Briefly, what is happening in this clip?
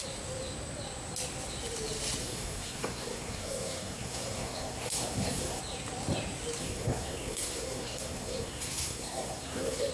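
Outdoor rural ambience: birds calling with wavering, warbling notes and a thin steady high-pitched whine, broken by several sharp clicks and knocks scattered through it.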